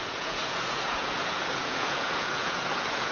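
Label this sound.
wind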